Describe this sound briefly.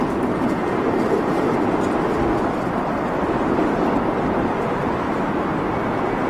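Jet engines of a Eurowings Airbus A320-family airliner at climb power after takeoff.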